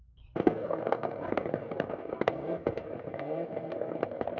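Rally car engine running hard at high revs, with a rapid crackle of sharp pops and bangs, starting suddenly about half a second in.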